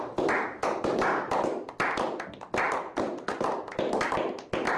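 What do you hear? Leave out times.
Slow clap.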